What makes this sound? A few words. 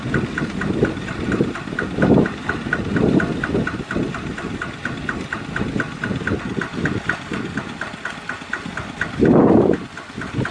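tractor engine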